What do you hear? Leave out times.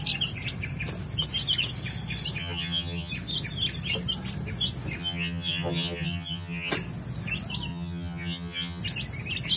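A flock of young chicks, under a month old, peeping continuously, with many short high cheeps overlapping one another.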